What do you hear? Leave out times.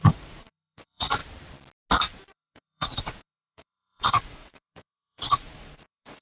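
Computer mouse clicking.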